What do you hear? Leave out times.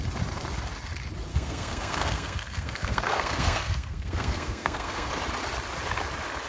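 Wind buffeting the microphone while skiing downhill, a steady low rumble.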